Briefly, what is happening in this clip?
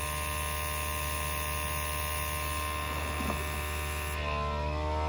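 Small airbrush air compressor humming steadily.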